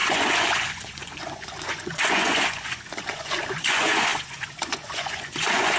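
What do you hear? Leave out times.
Muddy ditch water being bailed with a plastic bucket.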